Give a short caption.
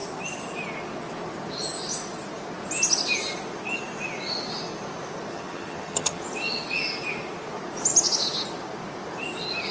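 Birds chirping in short, repeated calls over a steady outdoor background hiss, with a few sharp clicks.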